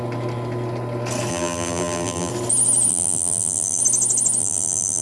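Bench drill press running, its bit boring into a brass rod. About two and a half seconds in, a loud, high-pitched, pulsing squeal joins the steady motor hum.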